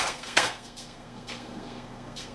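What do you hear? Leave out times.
Hard clacks and knocks of a multi-bar soap cutter being handled and set down on a table.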